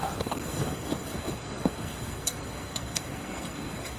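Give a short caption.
Upholstery shears snipping into fabric.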